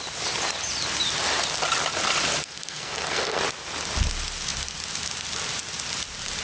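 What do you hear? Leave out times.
Fried rice sizzling and crackling in a small Trangia mini frying pan over a charcoal fire.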